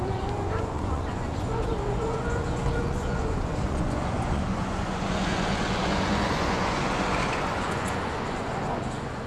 Berlin: Vermessungspunkt Friedelstraße / Maybachufer - Klangvermessung Kreuzkölln ::: 18.07.2011 ::: 18:19